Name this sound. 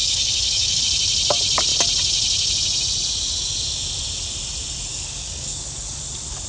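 insects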